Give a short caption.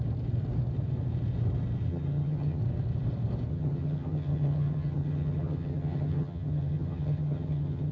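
ATR 42-500's Pratt & Whitney PW127 turboprops and six-bladed propellers at takeoff power during the takeoff roll, heard from inside the cabin: a loud, steady, low propeller drone over the rumble of the wheels on the runway.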